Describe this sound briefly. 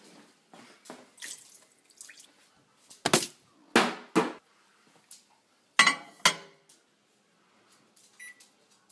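Microwave oven loaded and started: loud knocks and clatter as the plate goes onto the turntable and the door is shut.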